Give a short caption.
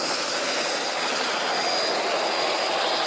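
Turbine helicopter running: a steady turbine whine over rotor noise.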